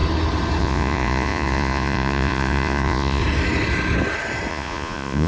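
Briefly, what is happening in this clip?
City transit bus running at a stop.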